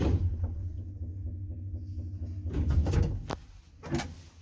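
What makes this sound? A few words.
elevator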